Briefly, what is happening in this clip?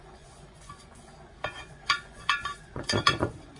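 Scattered light taps, knocks and clinks as a pastry brush is dabbed into a plastic margarine tub and brushed around the inside of a baking dish, which is handled as it is greased.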